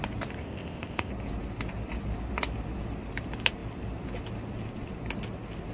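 Prairie dog chewing a green food pellet held in its front paws: irregular small sharp crunches, a dozen or so, over a low steady background hum.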